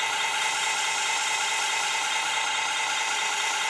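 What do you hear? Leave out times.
Radio-controlled model construction machines running with a steady, unchanging mechanical drone while a scale excavator digs mud and loads it into a model dump truck.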